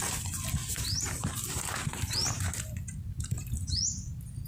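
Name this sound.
bird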